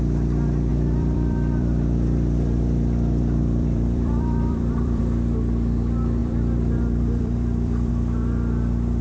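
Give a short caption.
Wake boat's inboard engine running at a steady towing speed, a constant low drone, over the churning wake water at the stern.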